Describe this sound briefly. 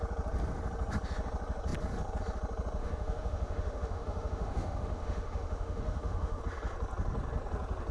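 Off-road motorcycle engine running at a low, steady throttle while the bike picks its way through brush, easing off from a rev in the first moment. A few sharp knocks and clatter break through now and then.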